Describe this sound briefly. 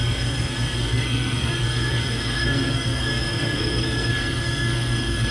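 Electric 24 VAC valve actuator running its motor and gear train at a steady pace as it turns the ball valve, a high whine of several fixed tones over a low electrical hum.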